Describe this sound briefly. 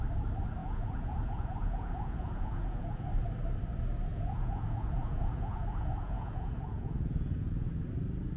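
Busy city street traffic: vehicle engines running with a steady low rumble.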